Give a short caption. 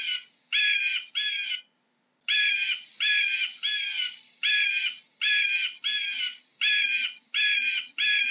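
Bald eagle calling.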